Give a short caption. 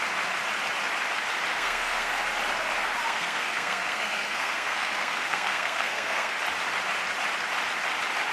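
Audience applauding: dense, even clapping that keeps up at a steady level without a break.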